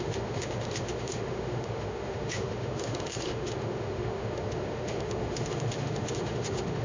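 Scattered light metallic clicks and ticks of a screwdriver and small screws as the display bracket screws of a Dell XPS 17 laptop lid are taken out, over a steady low hum.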